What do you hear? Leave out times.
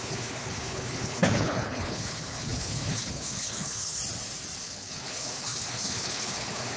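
A burning vehicle wreck exploding.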